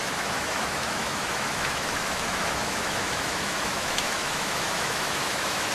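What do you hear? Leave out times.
Steady rain, an even hiss of falling drops.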